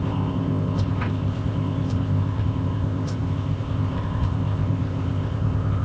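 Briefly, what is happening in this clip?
Microdermabrasion machine's vacuum pump running with a steady low hum while its suction wand is worked over the skin, with a few faint clicks.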